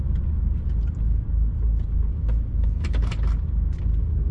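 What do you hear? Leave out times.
DAF XF truck heard from the cab: a steady low engine and road rumble, with scattered small clicks and rattles.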